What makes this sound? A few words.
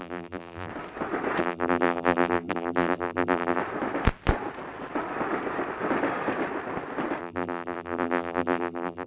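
train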